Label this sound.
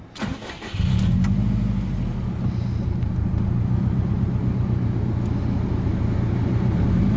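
car engine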